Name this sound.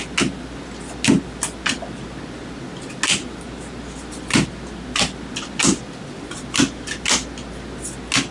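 trading cards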